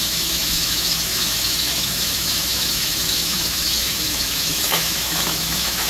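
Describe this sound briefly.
Steak sizzling steadily in a cast-iron skillet, with three sharp clicks spread through it.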